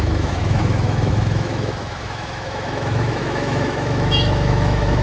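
Motorcycle engine running as it is ridden along a street, easing off about two seconds in and picking up again a second later. A short high-pitched sound comes in about four seconds in.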